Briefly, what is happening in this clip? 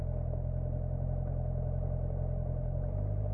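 Honda CB650F's inline-four engine running at low revs, heard from on the bike as it rolls downhill.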